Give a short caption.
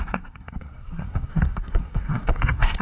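Movement noise from a camera strapped to a moving dog: irregular clicks and knocks over a steady low rumble of wind and handling noise.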